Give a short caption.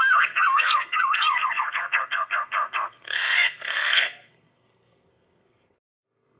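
Pink-necked green pigeon calling: a rising opening note.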